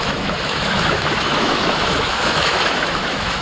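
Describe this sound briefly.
Wind buffeting the microphone over small waves lapping against a rocky lake shore.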